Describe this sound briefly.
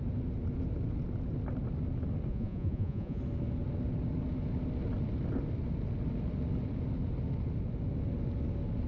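A car driving: a steady rumble of road and engine noise, with a faint wavering hum.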